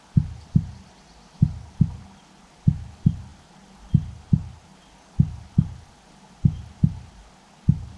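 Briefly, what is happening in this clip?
A slow, steady heartbeat.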